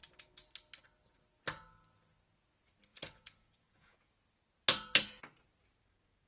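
Metal clinking and knocking from hand tools and wheel hardware during a wheel fit: a quick run of light ticks, then a few sharp metallic knocks with a short ring, the loudest two close together about five seconds in.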